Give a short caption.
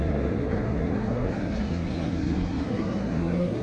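Outboard jet boat engine running at speed, its revs shifting up and down several times, over the rush of water and wind.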